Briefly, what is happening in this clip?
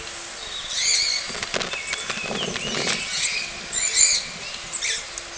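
Small birds chirping and tweeting in short, high calls, repeated over and over with brief gaps. A few soft, low rustling noises come in between.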